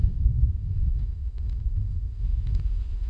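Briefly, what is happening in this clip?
Heavy low rumble of wind buffeting the microphone.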